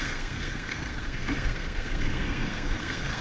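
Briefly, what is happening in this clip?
Skis hissing and scraping over groomed snow on a fast run, with wind buffeting the camera microphone.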